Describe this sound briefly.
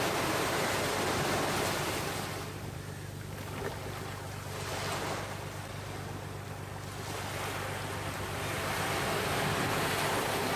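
Surf of the Bay of Bengal breaking and washing up a sandy beach.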